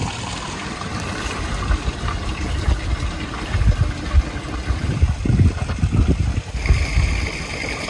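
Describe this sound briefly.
Two sharp knocks of a knife on a metal tray as chopped green peppers are scraped off the blade, over a soft steady trickling hiss.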